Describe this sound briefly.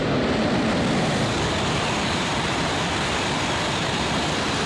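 Shinkansen high-speed train passing at speed.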